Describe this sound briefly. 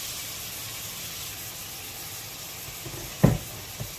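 Ground beef, shrimp and onions sizzling steadily in a hot metal wok just uncovered.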